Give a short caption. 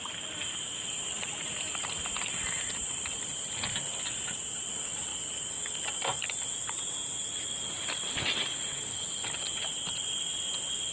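Steady high-pitched insect chorus.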